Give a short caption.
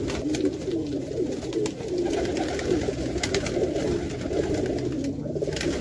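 A loft full of Pakistani and Indian high flyer pigeons cooing together in a steady, overlapping chorus, with wings flapping now and then as birds take off and land.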